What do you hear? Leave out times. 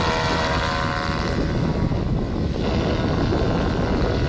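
Paramotor trike's engine and propeller running at full power on takeoff.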